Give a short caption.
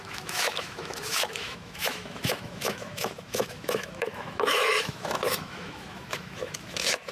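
Kitchen knife chopping onion leaves on a wooden cutting board.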